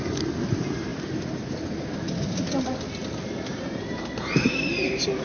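Steady rumble of a summer toboggan sled travelling up its metal track, mixed with wind on the microphone.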